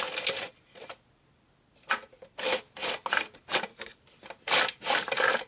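Plastic parts of a 3D-printed screw sorter rubbing and clicking as it is handled and its ribbed drum turned: a short scrape at the start, then after a pause a string of about eight short scrapes and clicks.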